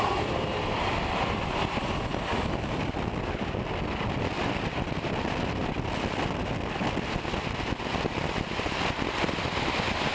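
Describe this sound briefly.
Steady wind rush and road noise from a camera mounted outside on the flank of a turbocharged Buick Regal T-Type cruising at a constant pace, the wind buffeting the microphone over the tyre and engine noise.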